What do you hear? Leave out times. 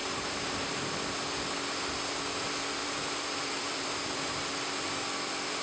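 High-pressure water jets from the gantry arm of an AA4C AA-360RD touchless car washing machine spray a car with a steady loud hiss. Beneath it runs the even hum of the machine's pump motor.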